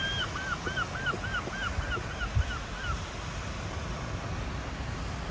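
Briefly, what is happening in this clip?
A gull calling: a short note.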